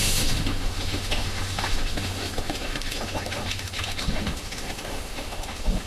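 Water from a gooseneck faucet splashing into a plastic sink basin, shut off abruptly about half a second in. Afterwards only a low steady hum and faint clicks remain.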